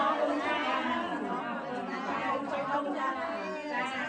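Several women talking at once in a large hall: overlapping chatter.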